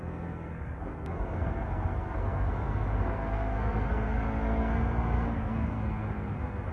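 Motorcycle engine running while the bike is ridden, with a deep rumble of wind and road noise. It grows louder from about one and a half seconds in.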